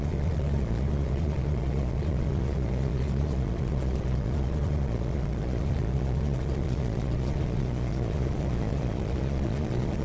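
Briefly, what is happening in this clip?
Peterbilt semi-truck's diesel engine running steadily while the truck drives, heard from inside the cab as a constant low drone.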